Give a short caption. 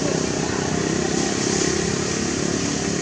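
A small engine running steadily, an even drone with a continuous hiss above it.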